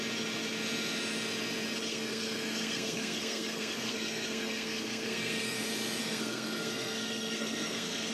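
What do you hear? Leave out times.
Electric nail drill with a short, blunt, rounded flame-shaped diamond bit, running steadily while filing a nail.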